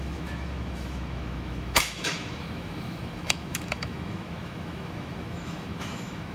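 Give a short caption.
Steel tape measure being handled.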